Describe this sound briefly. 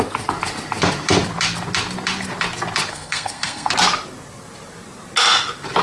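Handling clatter from an old AEG electric drill and its rusty metal carry case: knocks, rattles and clicks of plastic and metal as the drill and cord are lifted out and the housing is taken apart. There are two longer scraping rustles early on.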